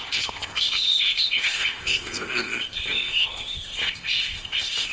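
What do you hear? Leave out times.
Caged red-rumped parrots calling: a continuous run of sharp chirps and squawks mixed with short, clear whistles held on one pitch.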